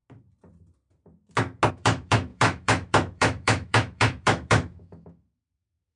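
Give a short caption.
A hammer peening over rivets in the lapped planks of a wooden dory.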